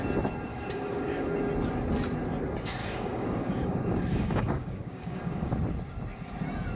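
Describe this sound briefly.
Diesel road-switcher locomotive running as it rolls slowly past close by, a steady low rumble, with a steady high whining tone over it for most of the time.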